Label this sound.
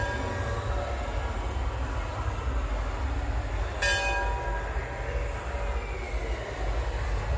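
bell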